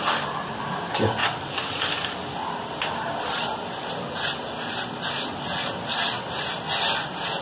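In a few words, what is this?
paintbrush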